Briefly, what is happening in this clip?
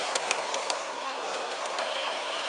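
Metal wheels of G scale model freight cars rolling over garden-railroad track, heard from a car riding in the train: a steady rolling rumble with frequent sharp clicks over the rail joints.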